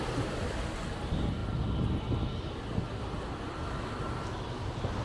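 Steady outdoor rumble of wind buffeting the microphone, mixed with small waves washing onto the sand.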